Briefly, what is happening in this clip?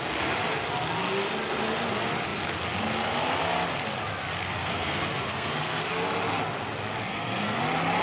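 Many demolition derby cars' engines running and revving together, their pitches rising and falling as the cars push and ram one another.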